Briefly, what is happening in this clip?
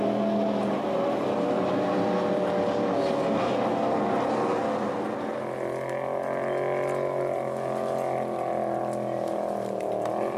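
Vintage wooden race boats' engines running at racing speed, a loud steady engine drone with gently wavering pitch and more than one engine note at once.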